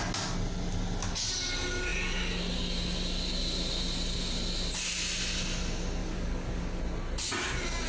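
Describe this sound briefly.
Steady low hum inside a moving LIRR M7 railcar's restroom.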